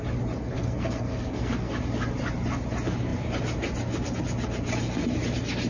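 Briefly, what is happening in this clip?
A cloth wrapped around the fingers rubbing in repeated faint strokes over the leather of a Red Wing Iron Ranger 8111 boot, with a steady low hum beneath.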